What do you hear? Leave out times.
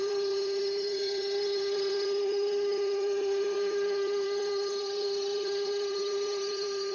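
YuanNuo CNC router spindle running with a loud, steady high-pitched whine while its bit mills a groove into a block of wood.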